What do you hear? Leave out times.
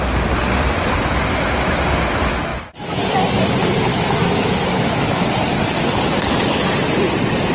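A swollen, muddy mountain stream rushing over rapids: a steady, even roar of water.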